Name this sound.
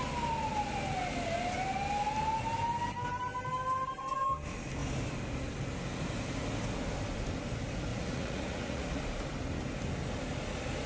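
siren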